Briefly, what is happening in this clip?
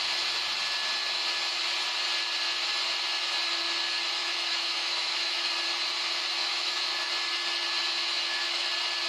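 Electric rotary hammer drill running steadily at constant speed as its bit bores into ceramic wall tile.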